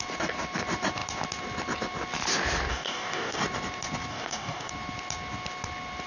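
Ballpoint pen writing in a paper notebook: faint scratching and small ticks of the pen on the page.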